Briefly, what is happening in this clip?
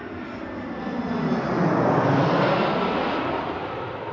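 Airbus A319-114 jet on landing approach passing low overhead.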